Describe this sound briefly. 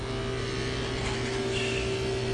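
Electric dog-grooming clippers running with a steady hum as they shave a toy poodle's coat.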